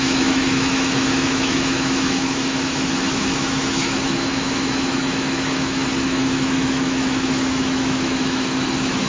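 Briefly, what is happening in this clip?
HIPS refrigerator-sheet extrusion line running: a steady mechanical drone with a constant low hum and faint high whines.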